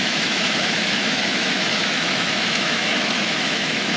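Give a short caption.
Fried rice and vegetables sizzling in a nonstick skillet on a camp stove.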